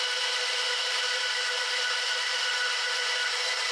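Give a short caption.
Mastercraft 9-inch benchtop bandsaw running steadily, its blade slowly ripping a very thin strip off a wooden block fed along the fence.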